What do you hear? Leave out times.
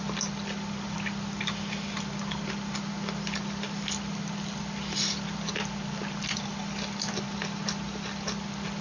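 Close-miked eating by hand: chewing and mouth sounds from a mouthful of fried chicken gizzard, purple cabbage, potato and rice, heard as many irregular small clicks and smacks. A steady low hum lies underneath.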